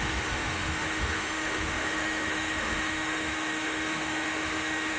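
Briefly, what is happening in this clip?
Bee vacuum running steadily, a motor whine over a low hum, as its hose sucks bees off the comb into the collection bucket.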